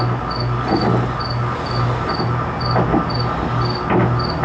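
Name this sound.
cricket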